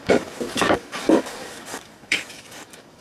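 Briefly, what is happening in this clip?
Scattered scrapes, rubs and taps from hand work at a wooden workbench: a wooden stir stick stirring and scraping in a can of wood stain.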